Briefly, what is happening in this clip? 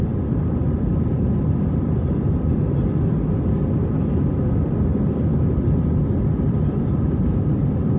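Airbus A320 cabin noise during the initial climb after takeoff: the engines at takeoff power make a steady, even rumble, with faint steady whining tones above it, heard from inside the cabin over the wing.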